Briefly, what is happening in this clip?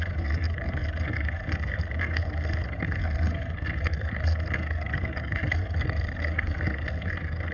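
Steady low rumble of wind and road noise on the microphone of a bike-mounted GoPro camera, while a bicycle rides along a paved road.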